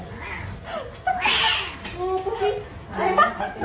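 People talking and chuckling, in bursts throughout.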